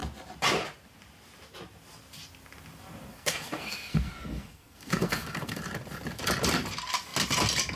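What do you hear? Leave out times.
A hand rummaging through a cardboard box full of plastic toys and action figures, the toys clattering and knocking against each other.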